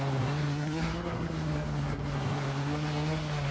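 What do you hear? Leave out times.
Multicopter's electric motors and propellers droning steadily, heard close from the on-board camera, their pitch wavering as the flight controller speeds and slows the motors to hold position in Loiter mode against gusts. Wind rushes over the microphone throughout.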